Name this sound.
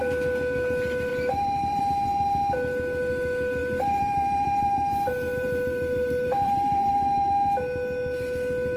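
crossing alarm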